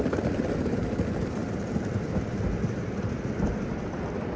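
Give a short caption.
Automatic car wash heard from inside the car: a steady, heavy rumble of water and wash equipment working over the body and glass.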